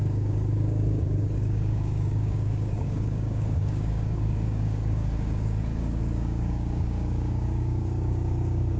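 Side-by-side off-road vehicle's engine running steadily as it drives across snow, heard from inside its open cab. Its pitch shifts slightly about two-thirds of the way through.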